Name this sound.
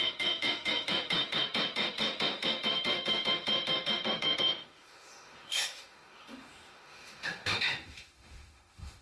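hammer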